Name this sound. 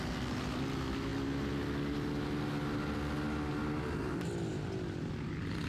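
dirt bike engine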